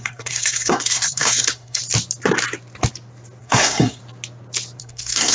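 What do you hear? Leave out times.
Hockey card packs being torn open and the cards handled: irregular crinkling and tearing of wrappers in quick, uneven bursts.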